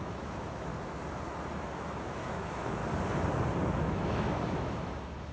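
Surf on a sandy beach: low waves breaking and foam washing up the sand. The wash swells about two and a half seconds in and eases off near the end.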